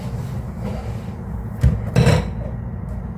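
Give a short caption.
Sharp knocks and clatters of things being handled on a kitchen counter.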